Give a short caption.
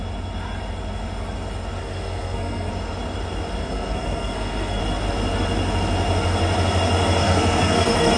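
Passenger train pulling into a station.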